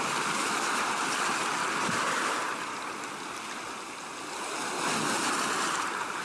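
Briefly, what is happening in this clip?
Ocean surf, with waves washing in and drawing back.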